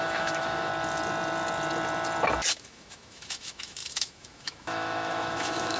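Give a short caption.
Small electric water pump of a campervan sink faucet running with a steady whine as tap water runs over vegetables.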